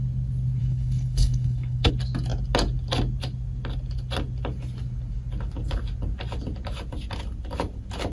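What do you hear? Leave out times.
Screwdriver loosening a mounting screw on a metal thermostat base plate: irregular small clicks and scrapes from the tip in the screw head and the screw turning.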